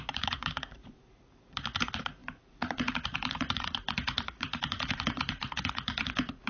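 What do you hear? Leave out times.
Continuous typing on a FEKER68 mechanical keyboard with lubed Holy Panda-clone switches (Huano Iceblue stems and springs in Gateron housings) and Olivia-clone keycaps, a dense run of key strokes broken by a few brief pauses.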